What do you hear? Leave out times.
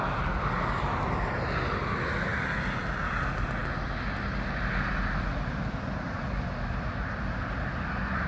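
Inland container barge's engine droning steadily as the ship passes, with a low rumble and a higher hiss that slowly swells and fades several times.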